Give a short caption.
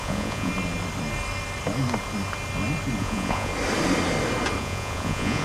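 Low, steady mains hum from electrical bench equipment, with faint background room noise.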